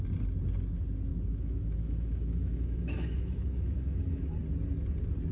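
Steady low rumble of a moving car heard from inside the cabin: engine and road noise, with a brief rushing sound about three seconds in.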